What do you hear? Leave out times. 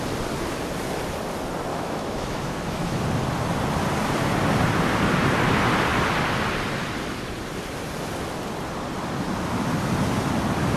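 Rushing surf-like noise of waves washing in, swelling and fading in four slow surges.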